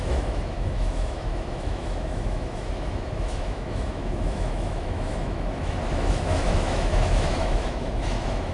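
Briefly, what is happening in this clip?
SEPTA Market-Frankford Line M-4 subway car running along the track, heard from inside the car: a steady low rumble of wheels and running gear.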